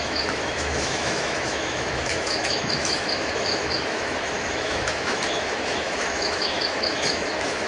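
Steady hissing background noise, with a run of quick high-pitched chirps that comes back every few seconds, and a few light clicks.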